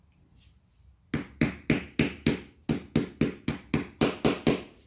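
Hammer tapping lightly on a 3D-printed puzzle-box core that rests on a wooden dowel: about fifteen sharp taps at roughly four a second, starting about a second in, with a last tap just after five seconds. The taps are meant to break the printed-in-place gears free from the core's ring gears.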